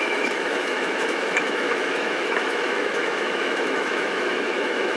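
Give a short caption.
Steady running noise heard inside a moving bus.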